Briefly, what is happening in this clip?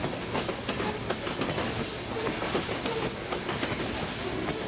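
Freight train of covered hopper cars rolling past at steady speed, its steel wheels clicking and clattering over the rail joints over a continuous rumble.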